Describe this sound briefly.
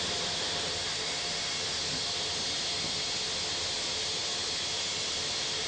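Large band saw running steadily as its blade cuts through a log round.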